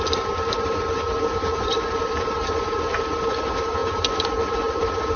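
Soldering iron and solder wire working on a small circuit board: a few faint, scattered clicks and light scratching as the tip touches the joints. Under them runs a steady hum of two tones.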